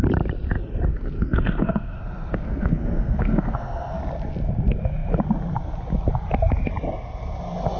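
Muffled underwater sound of lake water, heard through a camera microphone held below the surface: low rumbling and gurgling with scattered small clicks and knocks. Near the end a higher hiss comes in.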